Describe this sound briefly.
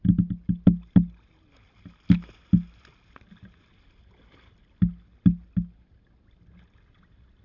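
Irregular heavy thumps and knocks, singly or in quick clusters of two or three, from water slapping against the boat's hull and the camera held at the waterline, with faint sloshing between them.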